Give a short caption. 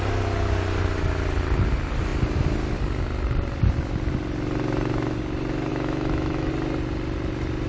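Honda NC750X parallel-twin motorcycle engine and exhaust under way.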